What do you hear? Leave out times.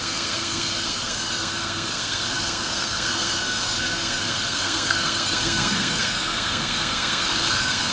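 Steady, loud machinery roar of a steel fabrication shop.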